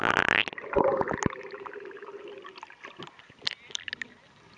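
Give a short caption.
Muffled water movement heard through a camera held underwater while swimming.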